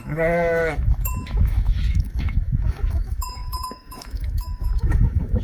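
A sheep gives one long bleat just under a second in, and small metal livestock bells clink again and again as the flock is driven along.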